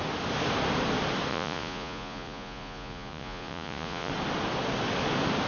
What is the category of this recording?
Soundscapes > Nature